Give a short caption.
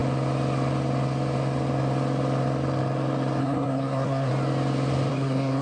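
Engine of a lifted square-body Chevy mud truck running hard at high revs while it churns through a mud hole.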